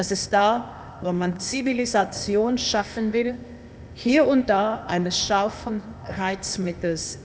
Echos unter der Weltkuppel 07 Garderobe Beförderer
University of Hamburg, Hamburg, Germany, 1 November 2009